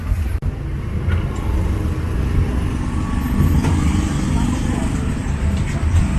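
Road traffic running past a roadside stall: a steady low rumble of car and motorbike engines.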